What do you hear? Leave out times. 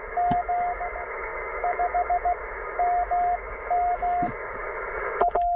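Morse code (CW) from the Penntek TR45L HF transceiver's speaker: a keyed tone of dits and dahs over steady band hiss.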